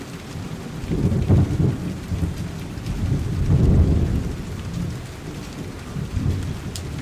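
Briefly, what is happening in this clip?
Rain-and-thunder ambience.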